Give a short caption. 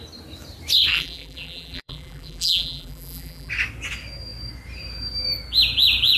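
Birds singing.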